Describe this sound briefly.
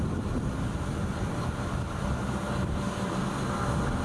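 Steam locomotive C11 123 and its train rolling slowly through a yard, a steady rumble with wind buffeting the microphone.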